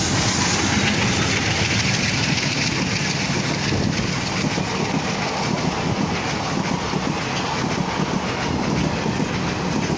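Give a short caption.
Twin ALCO diesel locomotives of Indian Railways sound their horn in two long blasts as they approach.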